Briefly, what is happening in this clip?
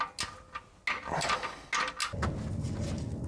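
Torque wrench with a 17 mm socket tightening a car's oil sump plug bolt: a string of sharp, irregular ratchet clicks.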